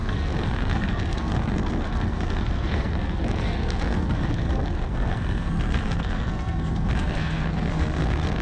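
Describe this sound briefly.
Steady wind rushing over the microphone of a camera on a road bike riding at race speed.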